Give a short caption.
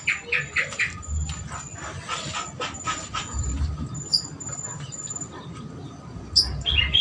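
Birds calling in several bouts: quick runs of sharp chattering notes and short slurred whistles, with a thin steady high tone in the background.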